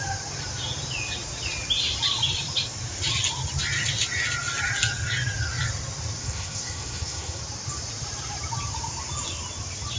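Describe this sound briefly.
Birds chirping and calling at intervals.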